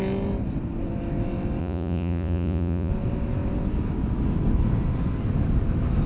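Motorcycle engine heard from the bike itself as it rides: the engine tone climbs, drops about half a second in as it changes gear, then rises slowly again before fading into a steady low rumble of wind and road noise.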